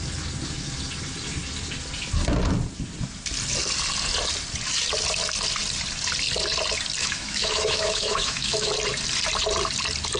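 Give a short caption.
Rice being washed by hand in a metal pot of water: water sloshing and splashing as the grains are rubbed and the rinse water is tipped off.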